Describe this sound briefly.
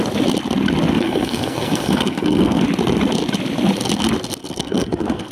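Mountain bike riding over a dirt road, picked up by a camera mounted on its handlebars: a constant rumble from the tyres and bike, with frequent rattling knocks over the bumps.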